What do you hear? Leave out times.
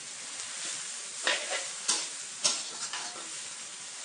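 Vegetable fern and minced pork stir-frying in a hot steel wok: a steady sizzle, with the metal spatula scraping and clanking against the wok at irregular intervals.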